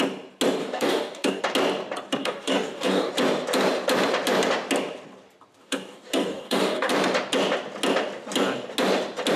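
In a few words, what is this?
hammer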